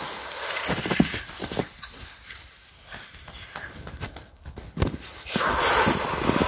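Snow rustling and scraping as a small plastic toy sleigh is pushed across it by hand. It comes in two stretches, quieter in the middle and loudest near the end.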